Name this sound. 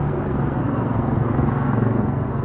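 traffic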